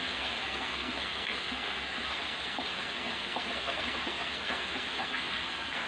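Steady splashing of water flowing into a concrete fish pond, with a couple of faint ticks about one and a half and two and a half seconds in.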